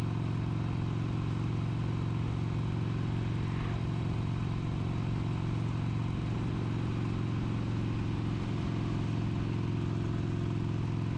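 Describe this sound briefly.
1996 Harley-Davidson XLH883 Sportster's 883 cc air-cooled V-twin running at road speed under way.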